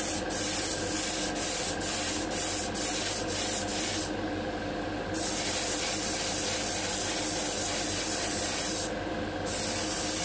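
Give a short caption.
Small gravity-feed spray gun hissing as it lays the blue colour coat, the trigger released briefly many times.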